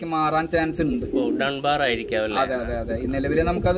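Gaditano pouter pigeons cooing, low drawn-out coos, heard under people talking.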